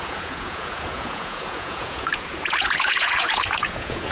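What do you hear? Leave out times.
Creek water running steadily over rocks.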